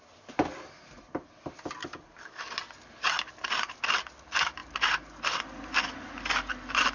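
Hand-twisted metal spice mill grinding seasoning: a few clicks, then a fast run of short crunching rasps, about three a second, from about two and a half seconds in.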